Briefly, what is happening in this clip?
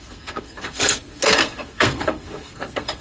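Screwdriver taking sheet-metal screws out of an iMac G3's metal shield: faint, irregular small metal clicks and ticks.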